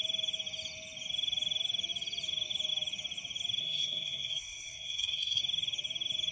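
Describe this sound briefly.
Night chorus of frogs and insects.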